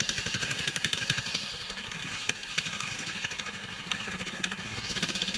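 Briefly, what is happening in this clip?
Racing lawn mower engine, governed at 3650 rpm, running under the driver's throttle, its note swelling and easing several times.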